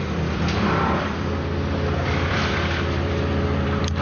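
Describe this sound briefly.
A large engine running under throttle.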